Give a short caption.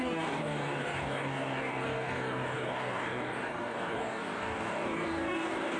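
Early-1990s Mercury 25 hp two-stroke tiller outboard under way at high throttle.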